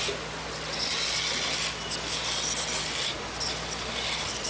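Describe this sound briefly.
Losi Micro Crawler RC truck's small electric motor and gears whirring in on-and-off bursts as it crawls over rocks and gravel.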